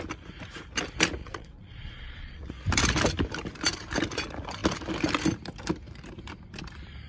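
Metal hand tools clinking and knocking together as a hand rummages through an open tote tool bag: a run of sharp clicks and rattles, busiest in the middle.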